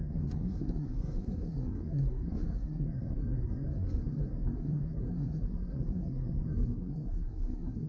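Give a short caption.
Steady low rumble of a car's engine and road noise heard inside the cabin while driving.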